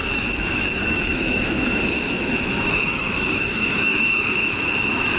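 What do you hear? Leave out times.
F-15J fighters' twin turbofan jet engines running at taxi power: a steady high-pitched whine over a broad jet rush.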